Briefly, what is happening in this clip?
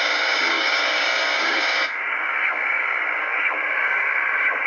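Shortwave static from a communications receiver tuned near 4.5 MHz, where CODAR coastal ocean radar is heard as a pulsing pattern repeating under the hiss.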